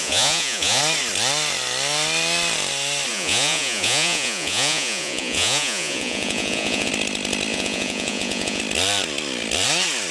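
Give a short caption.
Two-stroke chainsaw running at full throttle while cutting into a standing tree's trunk.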